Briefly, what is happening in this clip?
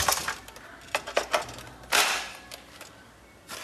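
Plastic toy rifle parts being handled and snapped together, a flashlight attachment clipped onto the rail and a curved magazine fitted: scattered sharp plastic clicks and knocks with quiet gaps between.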